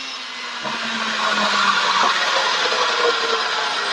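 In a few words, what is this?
chop saw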